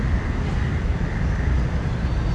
Frogs calling, Rode NT4+Zoom H4n
台北市 (Taipei City), 中華民國, 6 March 2012, 14:36